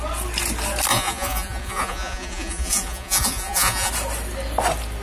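Chef's knife cutting raw chicken on a plastic cutting board: a handful of sharp knocks as the blade meets the board, one about half a second in and a cluster of quicker ones in the second half.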